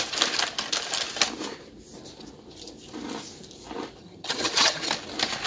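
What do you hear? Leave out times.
Plastic snack packaging crinkling and rustling as it is handled, in two spells.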